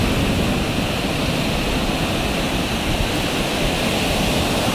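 Ocean surf breaking and washing up over a sandy shore: a steady rush of wave noise.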